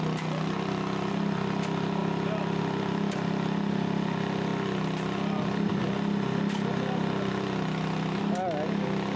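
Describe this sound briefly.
A large engine running steadily, a loud, even low drone, with people talking indistinctly over it a few times.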